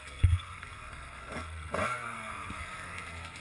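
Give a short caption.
Enduro dirt bike engines.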